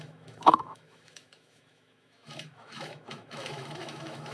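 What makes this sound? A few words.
sewing machine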